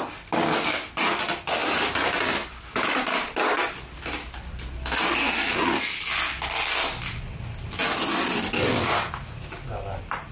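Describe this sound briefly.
Irregular handling noises.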